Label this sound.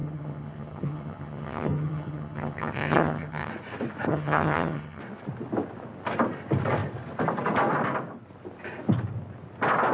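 heartbeat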